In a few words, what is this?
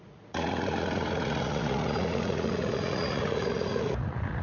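train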